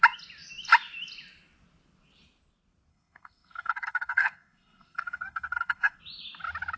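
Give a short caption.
Turkey yelping: a run of about ten loud, evenly spaced yelps, each falling in pitch, with short sharp call notes scattered around it and small birds chirping.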